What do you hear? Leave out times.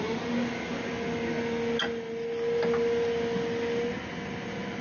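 Cat M318F wheeled excavator's diesel engine and hydraulics running steadily.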